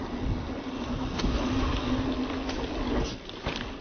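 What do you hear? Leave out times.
A mountain bike running down a dirt singletrack: tyres rolling over dirt and roots.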